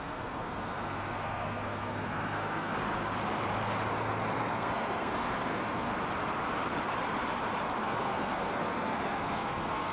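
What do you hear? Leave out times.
Road traffic on a city street.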